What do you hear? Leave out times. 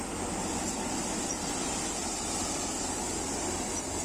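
Guru Hindustan thresher running steadily and loudly while threshing dry soybean plants, with a constant low machine hum under the noise of the crop going through.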